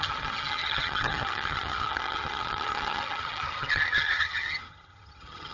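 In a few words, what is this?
go-kart engine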